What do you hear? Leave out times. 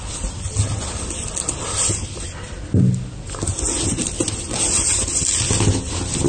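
Hands handling drone accessories and setting them down on a cloth-covered table: rubbing and rustling.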